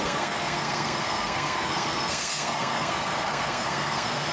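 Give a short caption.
Bosch BGS21X320 bagless canister vacuum cleaner running steadily at full suction, a cat grooming brush held to its hose nozzle to pull the fur out.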